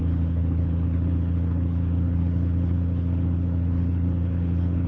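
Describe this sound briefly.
Honda Valkyrie F6C's 1520 cc flat-six engine running steadily under light throttle at a slow cruise, heard close from the handlebars.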